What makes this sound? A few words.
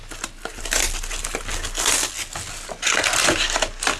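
card packs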